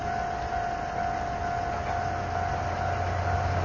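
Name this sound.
diesel train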